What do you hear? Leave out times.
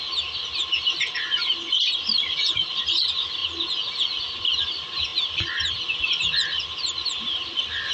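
A large brood of chicks peeping nonstop, a dense chorus of short high cheeps, with occasional lower clucks from older chickens mixed in.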